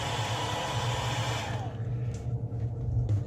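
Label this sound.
hair dryer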